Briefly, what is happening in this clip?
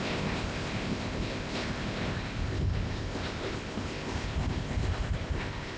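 Freight train's cars rolling past on the rails: a steady loud rumble.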